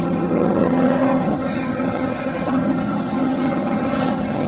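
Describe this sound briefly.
Off-road race truck's engine revving hard and backing off again and again as it races over a dirt course, its pitch rising and falling with throttle and shifts.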